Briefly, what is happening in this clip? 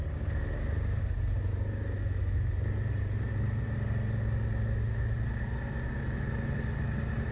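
Side-by-side UTV engine running steadily as it crawls along a rough trail, heard from on board, with a steady high whine over the engine drone.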